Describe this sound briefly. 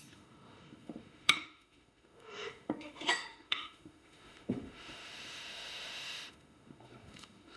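A metal fork and spoon clinking and scraping against a ceramic plate while eating rice and chicken: sharp clinks at irregular intervals.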